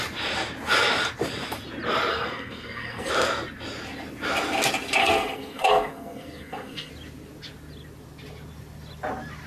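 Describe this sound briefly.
Objects being handled and rummaged through in a small wooden room.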